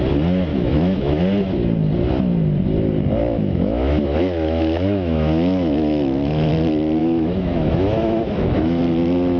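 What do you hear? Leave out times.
Motocross bike's engine revving up and down again and again as it is ridden hard round a dirt track, heard from the rider's helmet camera.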